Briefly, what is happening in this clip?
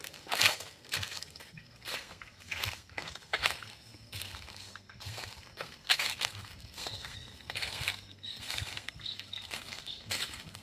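Footsteps crunching and crackling through dry leaf litter and twigs, an irregular series of crisp steps.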